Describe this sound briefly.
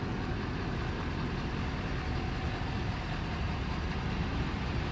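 Ford F-450 Super Duty's 6.7 L Power Stroke diesel running steadily near idle as the truck slowly backs a fifth-wheel trailer.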